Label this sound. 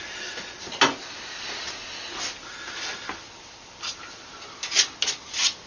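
filler knife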